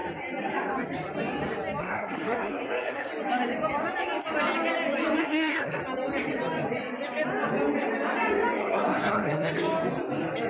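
A group of people chattering over one another, with a laugh about six seconds in.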